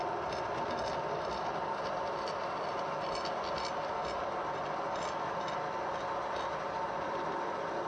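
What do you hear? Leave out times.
Edgwick metal lathe running under power during a thread-cutting pass on a steel lead screw: a steady whine from the machine's drive over an even mechanical running noise.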